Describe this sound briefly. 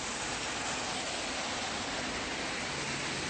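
Steady rush of heavy rain and running water.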